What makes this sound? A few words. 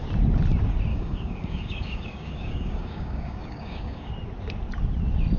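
wind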